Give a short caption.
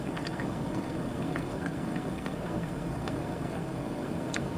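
A macaque chewing.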